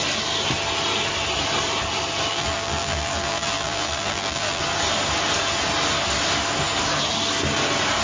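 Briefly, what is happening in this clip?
Vacuum cleaner running with its bare hose wand moved over carpet: a steady rush of suction with a thin, steady motor whine.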